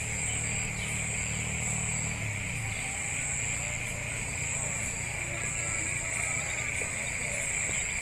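Insects chirring steadily in a continuous high drone with faint regular pulses. Under it runs a low hum that drops in pitch about two and a half seconds in.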